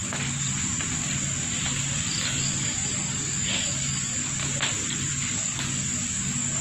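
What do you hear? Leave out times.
Evening chorus of crickets: a steady high-pitched trill, with a low repeating pulse beneath it, occasional short high chirps and a few faint clicks.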